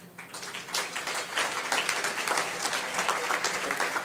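Audience applauding, fairly faint, starting sparsely and filling in about a second in.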